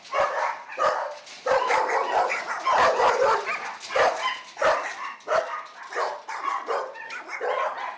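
A pack of dogs barking continuously, many barks overlapping each other with no pause.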